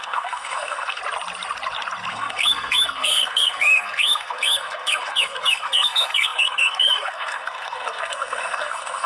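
Water trickling steadily, with an orange-headed thrush singing a fast run of varied whistled notes from about three seconds in until about seven seconds.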